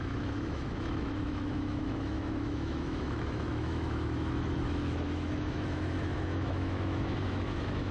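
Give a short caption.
Motorcycle engine running steadily while riding, with wind rushing over the microphone. The engine note drifts slightly in pitch.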